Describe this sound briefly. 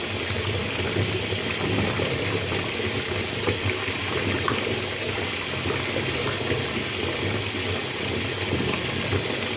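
Bathtub filling from a running tap: a steady, even rush of water pouring into the tub.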